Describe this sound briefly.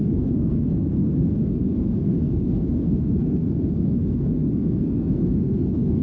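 Cabin noise of a Boeing 737-700 at takeoff thrust, heard from a window seat behind the wing: a steady, loud, low roar from the CFM56 engines as the jet races down the runway and lifts off.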